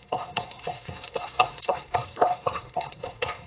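A spatula stirring whole spices (bay leaves, cardamom, fennel seeds) frying in ghee in a nonstick wok. It strikes the pan in a quick, steady rhythm of about five strokes a second, each with a short ringing note, over a light sizzle.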